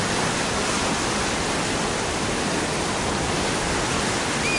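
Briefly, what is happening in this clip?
Steady, full rush of a cascading waterfall, water pouring over rock ledges into a pool.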